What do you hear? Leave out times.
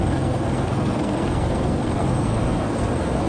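Bell 412 helicopter heard from inside its cabin: its twin turbine engines and rotor running steadily.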